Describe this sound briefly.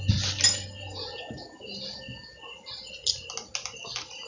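Close-up eating sounds of a man eating rice and noodles with his hands.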